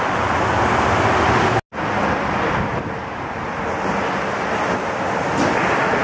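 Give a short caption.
Steady road traffic, cars and trucks passing on a multi-lane roadway, with wind on the microphone.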